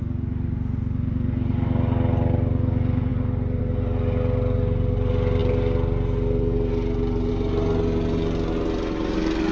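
Light helicopter flying low overhead: steady rotor chop with the engine's hum. It grows louder about one and a half seconds in and is loudest near the end as it passes closest.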